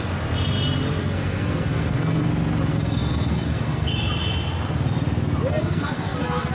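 A motor vehicle's engine running steadily with a low rumble, among street traffic, with voices in the background and two brief high tones.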